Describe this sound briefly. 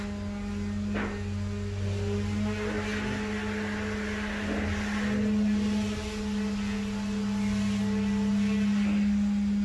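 A steady low hum held at one fixed pitch, with a few faint clicks.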